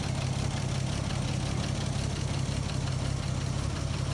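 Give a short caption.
1932 Chevrolet fire truck's inline-six engine idling steadily.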